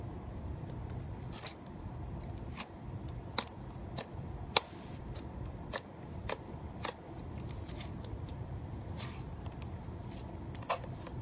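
Creamy slime being stretched, poked and squished by hand, giving about ten scattered sharp clicks and pops over a low steady hum; the loudest pop comes about four and a half seconds in.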